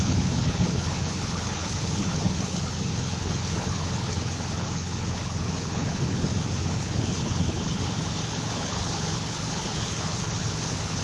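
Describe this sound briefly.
Steady engine rumble and road noise of a moving vehicle on wet streets, heard from inside.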